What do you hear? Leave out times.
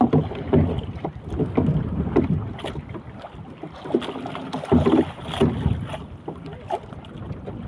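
Water slapping and sloshing against the hull of a small outrigger boat on choppy sea, in irregular surges, with wind buffeting the microphone.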